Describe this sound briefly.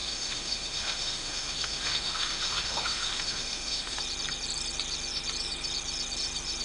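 Steady chorus of night insects, a dense high trilling that runs on without a break.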